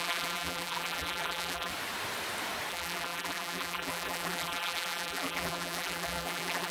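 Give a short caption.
Heavy summer rain falling steadily, a dense even hiss.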